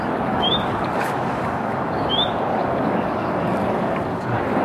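Shallow river running steadily over stones, with a short high chirp heard twice, about a second and a half apart.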